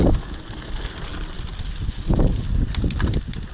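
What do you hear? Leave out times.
Mountain bike rolling down a grassy dirt trail, heard from a handlebar-mounted camera.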